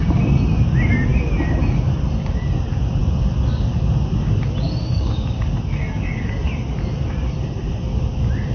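Outdoor ambience: a steady low rumble with a few short bird chirps, near the start, about four and a half seconds in and about six and a half seconds in, and scattered faint clicks.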